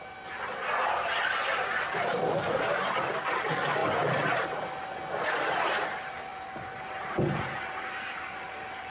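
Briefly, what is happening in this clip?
Pressure washer running with a steady motor whine, its water jet hissing against wet wooden deck boards, the hiss rising and falling as the spray moves.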